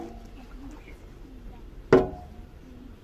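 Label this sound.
cookware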